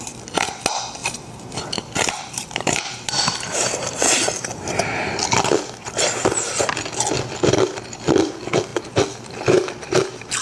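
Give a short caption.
A slab of carbonated ice crackling and popping as it is handled right by a clip-on microphone.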